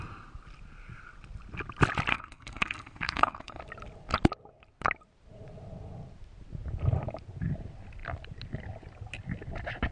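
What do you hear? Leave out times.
Water gurgling and sloshing around a spearfisher's head camera as he surfaces and dives again.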